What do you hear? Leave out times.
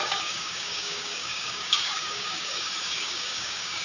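Food frying in oil in a large stainless steel pan, a steady sizzling hiss, as a spatula stirs it.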